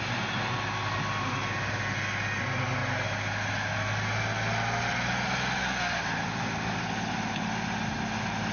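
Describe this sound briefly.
Farm tractor's diesel engine running steadily under load, its pitch shifting a few times as it backs a loaded trolley into place and works the hydraulics that raise the tipping trolley to dump soil.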